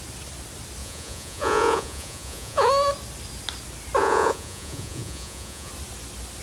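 Mother cat purring steadily while she calls softly to her kittens: three short calls about one and a half, two and a half and four seconds in, a rolled trill, a mew, then another trill.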